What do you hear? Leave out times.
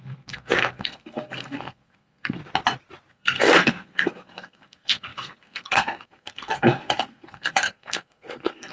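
Close-miked mukbang eating of watered rice (pakhala bhat) with crunchy side dishes: irregular crunching bites and chewing throughout.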